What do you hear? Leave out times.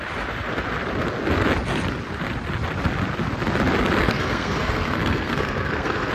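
Union Pacific freight train's cars rolling past, a steady rumble of wheels on rail, with wind buffeting the microphone.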